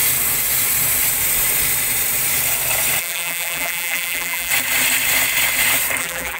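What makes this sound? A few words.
pouring water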